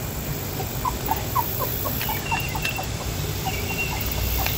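Puppy whimpering in short, high squeaks, several a second, with faint clicks from the light being handled.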